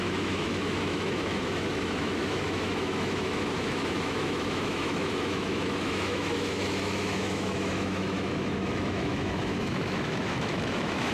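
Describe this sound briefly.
Jump plane's engines droning steadily inside the cabin.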